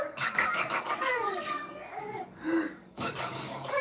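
A baby cooing and babbling in a string of short, rising-and-falling squealing calls.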